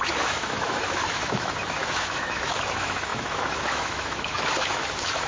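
Steady, moderate outdoor background noise with faint scattered ticks and rustles.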